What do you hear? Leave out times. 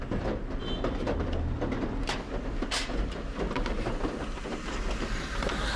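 Thin-sliced meat sizzling on a foil-lined pan over a portable gas canister stove, with sharp clicks and taps of chopsticks against the plastic tray and pan and the crinkle of foil.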